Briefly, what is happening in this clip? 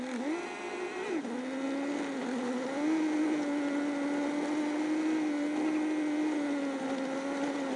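Mercedes Vario expedition truck driving a gravel track: its diesel engine runs with a wavering note, and a low rumble from the rough surface takes over for a stretch.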